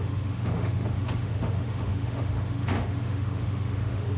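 A few light clicks and one short scrape of metal tongs on a ceramic plate, over a steady low mechanical hum.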